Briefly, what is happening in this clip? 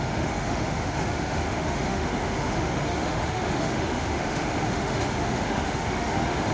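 WAP-4 electric locomotive hauling an express train out of the station.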